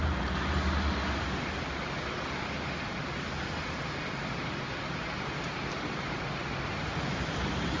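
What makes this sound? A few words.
road traffic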